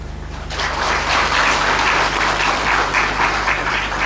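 Audience applauding. The clapping starts under a second in, carries on dense and even, and thins out near the end.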